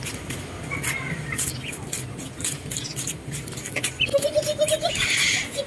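Rubber flip-flops slapping and scuffing on a concrete driveway at a slow walking pace, with a duckling peeping faintly as it runs behind. A short, fast, stuttering call sounds twice near the end.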